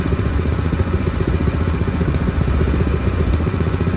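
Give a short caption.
Harbor Freight Predator 212cc single-cylinder four-stroke engine on a go-kart, running steadily just after a choked start.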